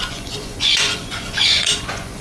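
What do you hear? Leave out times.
A spoon clinking and scraping against metal cookware as besan batter is poured into a kadhai and scraped out of its bowl, with a few sharp taps.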